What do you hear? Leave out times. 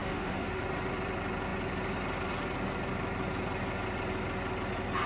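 Diesel engine of a Hydrema 912ES articulated dump truck idling steadily.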